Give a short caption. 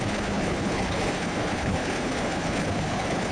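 Loud, steady engine and road noise of a vehicle driving along a gravel track, picked up by an onboard camera.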